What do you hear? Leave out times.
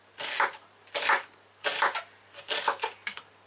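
Kitchen knife slicing a red onion into half rings on a wooden cutting board.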